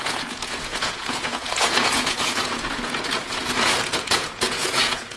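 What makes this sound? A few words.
wrapping paper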